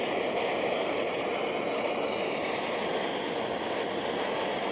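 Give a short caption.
Gas torch burning steadily with a constant, even noise, its flame played on a crucible to melt silver powder with borax.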